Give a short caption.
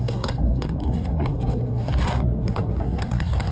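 Paper money and envelopes being handled: rustling and crinkling with scattered small sharp clicks.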